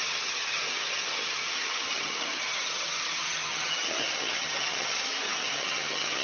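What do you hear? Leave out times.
Electric angle grinder with a wire cup brush running steadily, scouring hardened, brittle old gasket material off the steel cover flange of a rear differential housing.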